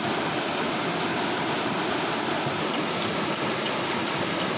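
Rushing mountain stream spilling over rocks, a steady even whoosh, with a few faint ticks a little past the middle.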